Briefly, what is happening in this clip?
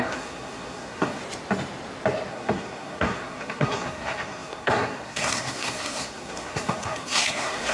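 Paper instruction leaflet being unfolded and handled.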